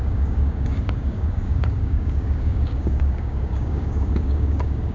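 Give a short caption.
Outdoor street ambience: a steady low rumble with scattered faint clicks and a few high chirps.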